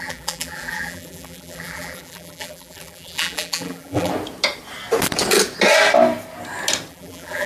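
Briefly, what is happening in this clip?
A small screwdriver clicking and scraping on screw heads and the steel mounting plate of a pump motor starter as the plate's screws are tightened.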